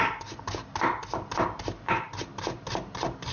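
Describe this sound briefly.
A kitchen knife dicing carrot strips on a wooden cutting board.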